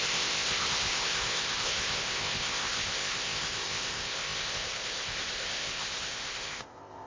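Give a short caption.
Small forest waterfall: steady rushing and splashing of water falling into a rocky pool.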